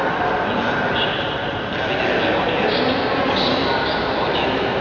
Pardubice Train Station, Pardubice, Česko - Pardubice Train Station
Recorded as part of the graduation work on sound perception.